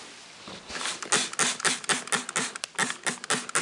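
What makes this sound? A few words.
spray bottle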